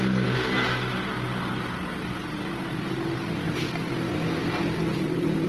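A steady low motor hum, with two faint clicks in the second half.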